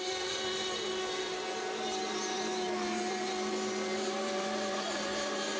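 High-pitched engine whine of radio-controlled offshore (FSR-O class) model racing boats with 7.5 cc two-stroke engines running flat out across the water. It is a steady, loud drone with more than one held tone, as from more than one boat at once.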